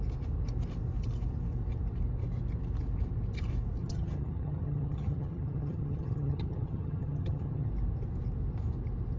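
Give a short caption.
Close-up chewing and biting of sauced fried chicken and rice, with scattered small clicks and a plastic fork scraping the foam takeout container, over a steady low hum inside a car.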